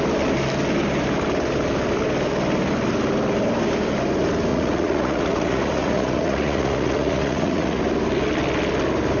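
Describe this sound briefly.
Light helicopter landing: its rotor beats steadily under a high turbine whine.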